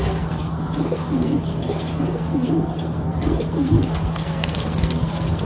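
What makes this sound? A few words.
pigeon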